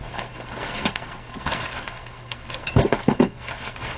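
Crumpled brown kraft-paper packing rustling as it is pulled out of a cardboard box, with a quick run of three or four sharp knocks about three seconds in.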